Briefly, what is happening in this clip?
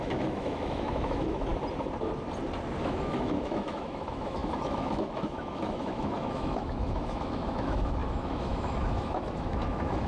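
Shantui crawler bulldozer's diesel engine running hard with a continuous metallic clatter from its steel tracks as the blade pushes rock and earth.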